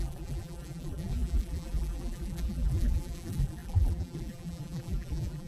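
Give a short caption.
Steady low road rumble and wet-tyre noise heard inside a Tesla's cabin at highway speed in heavy rain, with rain on the car.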